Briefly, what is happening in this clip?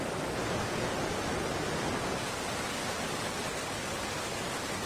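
Small waterfalls cascading over mossy ledges into a stream: a steady rush of falling water.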